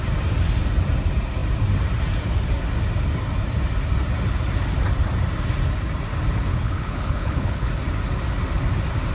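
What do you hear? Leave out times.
Steady in-cabin noise of a vehicle driving at highway speed in heavy rain: a low engine and road rumble with the hiss of tyres on the wet pavement.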